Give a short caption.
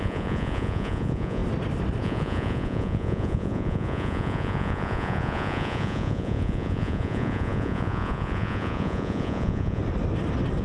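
Wind rushing over a microphone held out of a moving car's window at highway speed, mixed with road noise.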